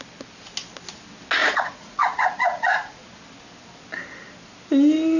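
A person's voice off-camera: a loud breathy burst, then four quick breathy bursts, then a long drawn-out low vocal sound that falls slightly in pitch near the end. A few faint clicks come before it.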